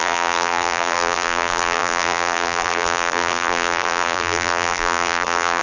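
Large audience applauding steadily, a dense patter of many hands clapping.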